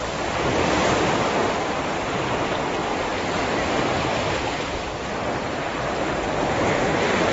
Shimen, New Taipei City - The sound of the waves
桃園縣 (Taoyuan County), 中華民國